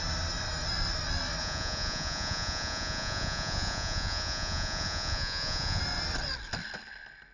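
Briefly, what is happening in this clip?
Small high-revving motor whining over a rough low rumble, its pitch wavering up and down.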